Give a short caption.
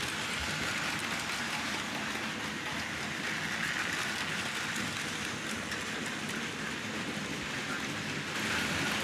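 Plarail Advance toy trains and KATO N-gauge model trains running together on a layout.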